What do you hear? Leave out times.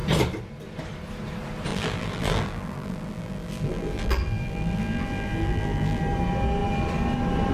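Nuremberg tram running along the rails.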